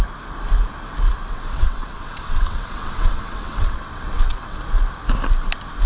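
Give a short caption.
Steady rush of river water.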